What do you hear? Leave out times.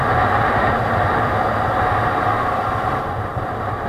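Motorcycle cruising at a steady speed, heard from a helmet chin-mounted camera: a steady engine hum under a constant rush of wind and road noise.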